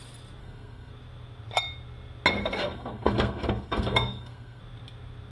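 Metal 5R55E transmission parts (clutch drums and pistons) being handled and set down on the workbench. There is one sharp, ringing clink about one and a half seconds in, then a rattling cluster of metal clinks and clanks lasting about two seconds, over a low steady hum.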